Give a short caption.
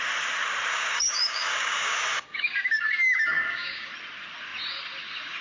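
A series of recorded bird songs and calls from several different species, played back one after another.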